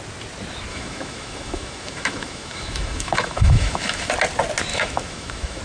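Plastic water bottle crackling and clicking as it is pushed into a wicker basket packed with sulfur chunks, with a dull thump partway through.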